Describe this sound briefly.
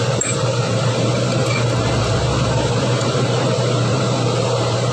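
Steady mechanical hum, like a running fan, with a few faint clicks.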